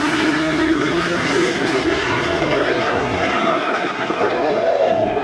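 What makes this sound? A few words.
car engine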